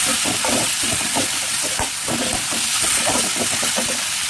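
Chopped onion, tomato, curry leaves and garlic sizzling in hot oil in a kadai while a metal spatula stirs and scrapes them around the pan. A sharp clink of the spatula against the pan comes a little over one and a half seconds in, and a lighter one just after.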